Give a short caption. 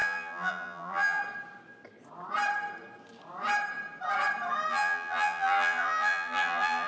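Hand-blown goose call imitating Canada geese: after a short pause, separate honks come in small groups.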